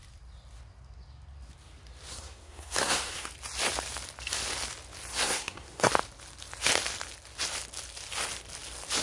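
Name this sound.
footsteps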